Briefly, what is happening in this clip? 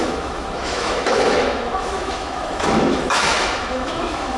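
Indistinct chatter of several people in a room.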